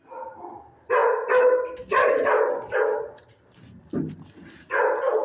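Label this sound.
dog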